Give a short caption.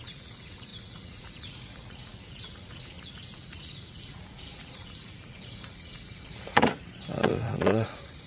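Outdoor river ambience: a steady low hum and a thin, steady high whine.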